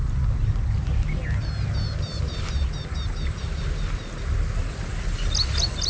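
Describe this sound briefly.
Wind rumbling on the microphone, with a small bird giving two runs of quick, high repeated chirps.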